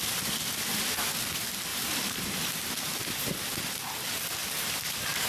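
Hail and heavy rain pelting wet pavement: a dense, steady hiss of rain with many sharp ticks of hailstones striking, and one louder thump about three seconds in.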